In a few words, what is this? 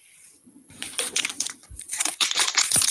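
card pack wrapper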